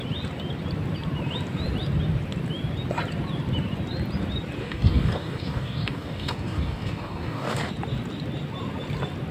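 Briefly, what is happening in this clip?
Wet mud squelching and water sloshing as a hand digs into a mud crab burrow under an old stump.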